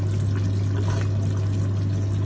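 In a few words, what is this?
room hum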